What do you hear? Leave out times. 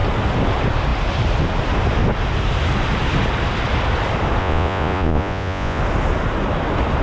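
Class II whitewater rushing and churning around a kayak, close to the microphone, with wind buffeting the mic.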